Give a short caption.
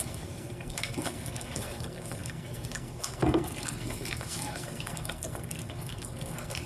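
Two Cane Corsos licking and smacking peanut butter: wet, clicking mouth sounds over and over.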